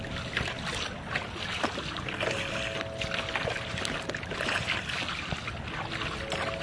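Water washing against a kayak's hull as it moves across choppy bay water, with wind rumbling on the microphone; a faint, steady wash with a few small splashes and knocks.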